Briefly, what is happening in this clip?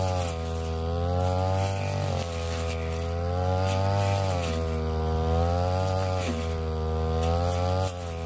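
Ryu backpack brush cutter engine running at high speed while its blade cuts thick grass.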